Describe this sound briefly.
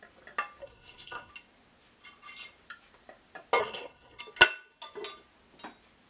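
Glazed ceramic lid of a pet drinking fountain being handled and set back onto its ceramic bowl: a string of irregular clinks and knocks.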